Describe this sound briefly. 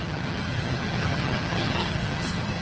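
Loaded or empty CSX open-top hopper cars of a freight train rolling steadily past: a continuous low rumble of steel wheels on rail, with occasional clacks at the rail joints.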